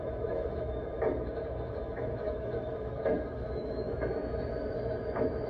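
EMD GP35 diesel locomotive's turbocharged 16-cylinder engine running steadily, heard from aboard the moving locomotive as it rolls slowly forward. A sharp knock comes about every two seconds as the wheels pass over rail joints, with a thin high whine that rises slightly partway through.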